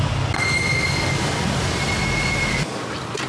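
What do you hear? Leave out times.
A few light metallic clicks and taps from a small wrench on the bleeder screw of a motorcycle's rear brake caliper as it is opened for bleeding, over a steady low hum.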